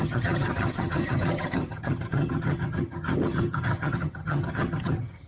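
Clear spirit glugging rapidly out of a bottle neck as it is poured into a measuring cup to the 100 ml mark. It stops about five seconds in.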